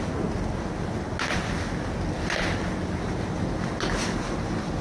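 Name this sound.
footsteps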